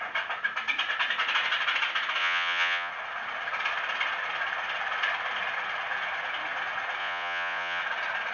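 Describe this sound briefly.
Recorded Class 33 diesel locomotive sound played by a DCC sound decoder's small speaker in a model locomotive.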